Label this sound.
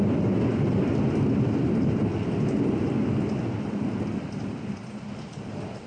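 thunder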